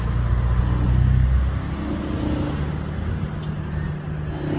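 A large vehicle's engine running with a low, steady drone, loudest for the first second and a half, then a quieter hum continues.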